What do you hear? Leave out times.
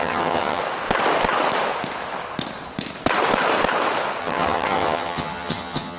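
Multi-shot consumer firework cake firing: a long run of sharp launch and burst reports with dense crackling between them.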